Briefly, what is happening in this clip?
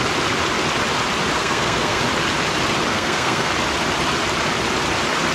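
Small mountain stream running over rocks and through a little cascade: a steady rush of water.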